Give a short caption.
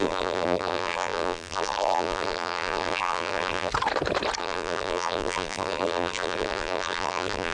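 Close-miked wet chewing and crunching of fresh fruit, including a strawberry bitten and chewed, with dense small clicks and juicy mouth sounds throughout.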